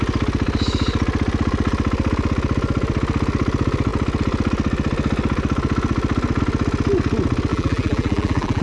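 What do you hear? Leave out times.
Kawasaki KX450F's single-cylinder four-stroke engine running while the bike is ridden, heard close up from on board. It runs fairly steadily.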